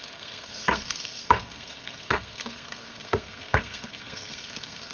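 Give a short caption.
Machete cutting and trimming thin bamboo strips against a log: irregular sharp cracks and taps of the blade biting into the bamboo, over a steady background hiss.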